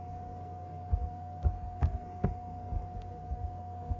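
Keystrokes on a computer keyboard: a handful of sharp clicks, roughly half a second apart, over a steady electrical hum with a constant tone.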